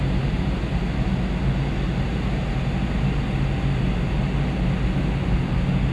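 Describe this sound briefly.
Steady low drone of a large car ferry's engines and machinery heard from the open deck, with several constant low hums over a hiss of wind and moving water.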